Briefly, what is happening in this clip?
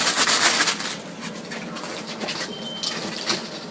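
Pet ferrets scampering and scuffling over fleece beds and blankets: a run of small scratches, taps and rustles.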